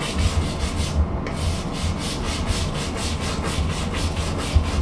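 A hand scrubbing brush scrubbing hard-water deposits on a tiled bathroom floor. The brush goes back and forth in quick, even strokes, several a second, with a brief pause about a second in.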